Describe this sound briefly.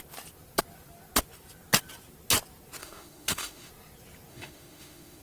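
A hand tool striking hard ground or rock again and again.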